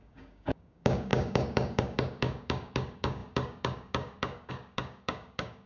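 Hammer tapping a small nail into the edge of a chipboard bookshelf panel. One knock comes first, then a steady run of sharp strikes, about four a second.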